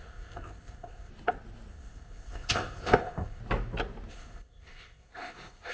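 Scattered clinks and knocks of hand tools and metal or plastic parts being handled while the Jeep's front end is taken apart, over a low steady hum that cuts off about four and a half seconds in.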